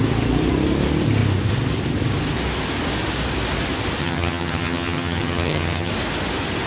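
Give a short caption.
Heavy rain falling steadily onto a flooded street, with motorcycles riding through the standing water.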